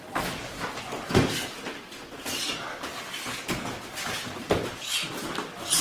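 Boxing gloves landing in light Muay Thai sparring: irregular dull thuds, the loudest about a second in, with scuffs and short hissing sounds between them.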